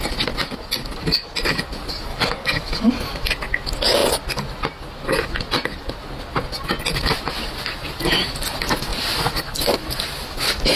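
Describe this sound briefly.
Close-up eating sounds: a metal spoon scraping and clicking against beef bones as the marrow is dug out, with chewing in between. The clicks and scrapes come at irregular intervals.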